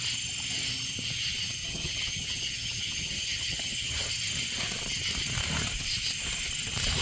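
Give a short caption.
Steady chorus of night insects, several high-pitched trills held without a break. Faint scattered clicks sound over it as a dog chews a cicada.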